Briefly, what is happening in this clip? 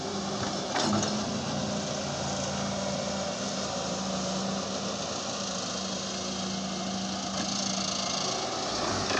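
Wheeled excavator's diesel engine running steadily under hydraulic load while it digs and loads soil. Repeated clanks, scrapes and rushes of dirt come in clusters as the steel bucket bites into the pile and dumps into a trolley.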